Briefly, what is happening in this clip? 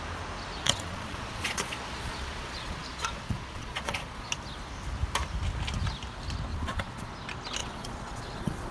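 Irregular sharp clicks and knocks of workers handling and fitting standing-seam metal roof panels, with a steady low rumble underneath.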